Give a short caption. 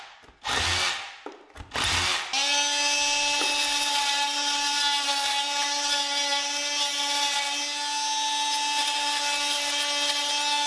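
A drill with a long masonry bit bores a series of short holes into a plaster wall in stop-start bursts.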